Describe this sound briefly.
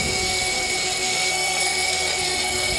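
Align T-Rex 500 electric RC helicopter in flight.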